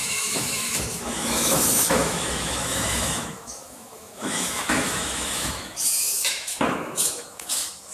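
Small wheeled competition robot driving across the table: its motors run unevenly and its frame rattles, with several sharp knocks and a short click near the end.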